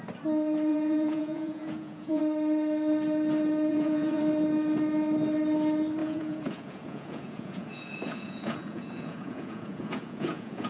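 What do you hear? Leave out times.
Train horn sounding the grade-crossing pattern, two long blasts, one short and one long, each a single steady note, over the clickety-clack of wheels rolling over rail joints.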